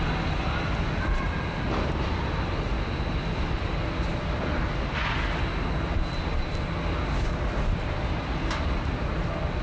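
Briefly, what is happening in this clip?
Factory machinery running with a steady low rumble and a faint high whine, with a few sharp knocks scattered through it.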